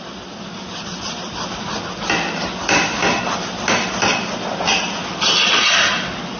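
A knife sawing back and forth through the crust of a baked loaf of bread, a run of rasping strokes that begins about one and a half seconds in and is loudest near the end.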